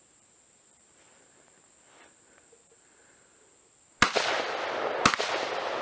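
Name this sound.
rifle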